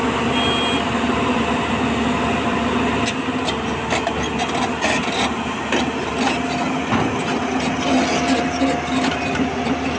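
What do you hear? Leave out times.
JCB tracked excavator's diesel engine running steadily under load, a steady hum with overtones.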